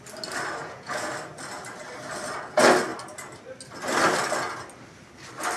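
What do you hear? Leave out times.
Cloth rubbing over a metal wire dish rack.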